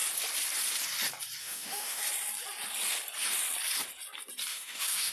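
Dry fallen leaves rustling and crunching under walking feet and dogs' paws. A faint thin tone lasts about a second, about one and a half seconds in.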